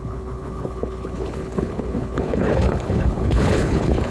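Rustling and clatter of hunters moving in a brush blind as they shoot at a goose with longbows, starting about halfway through, with one sharp crack about three and a half seconds in.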